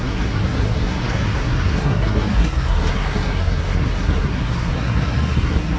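Steady street traffic noise: motorcycles, tricycles and cars running past close by, with a heavy low rumble.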